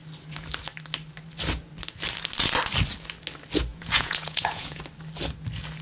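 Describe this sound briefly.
Hands kneading and stretching a sticky glitter slime, making crackling, tearing sounds in uneven bursts.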